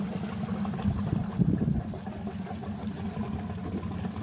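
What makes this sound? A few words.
boat engine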